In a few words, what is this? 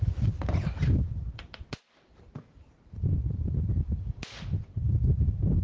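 cracks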